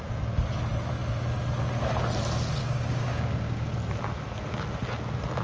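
Toyota Tacoma pickup's engine running at a low, steady pitch as the truck crawls slowly over a rocky dirt trail, with a short hiss of noise about two seconds in.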